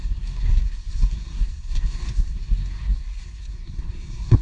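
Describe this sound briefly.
Honda CRF110 pit bike's small four-stroke single-cylinder engine running at low speed off-road, with dry fallen leaves and sticks crunching and scraping under the tyres.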